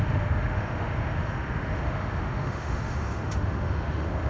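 Steady outdoor background noise: a low rumble with an even hiss over it, and no distinct events.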